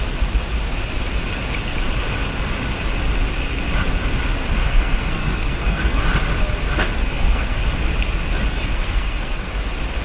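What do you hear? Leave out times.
Ride noise from a bicycle-mounted GoPro rolling along a paved lane: a steady low rumble of wind and road vibration on the camera's microphone, with a few sharp clicks.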